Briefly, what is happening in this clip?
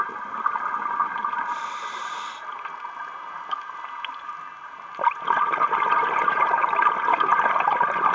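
Scuba diver breathing through a regulator underwater.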